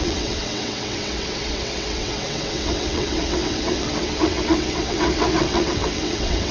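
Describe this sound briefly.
Creality Ender 3 V3 KE 3D printer running a print.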